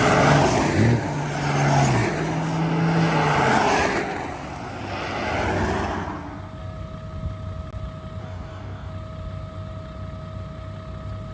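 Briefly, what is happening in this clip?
A 4WD driving on beach sand, heavy wind rushing over the microphone.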